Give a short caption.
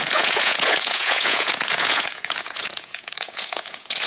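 Foil sachet and plastic packaging crinkling as they are handled and opened, in two long stretches of rapid crackle with short pauses between them.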